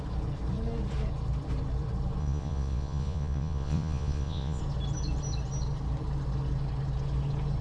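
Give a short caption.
Big four-stroke Mercury outboard engines idling with a steady low hum, really quiet.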